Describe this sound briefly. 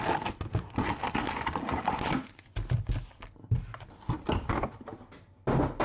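Cardboard trading-card hobby box being handled and its packs taken out onto the table.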